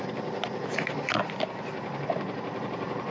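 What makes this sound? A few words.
fishing rod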